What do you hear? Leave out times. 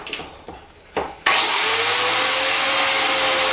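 Handling knocks and clicks as a biscuit joiner is set against the wood.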